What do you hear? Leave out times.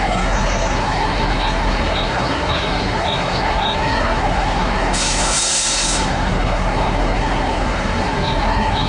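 Class 158 Express Sprinter diesel multiple unit idling at a standstill, a steady low engine hum with a constant droning tone.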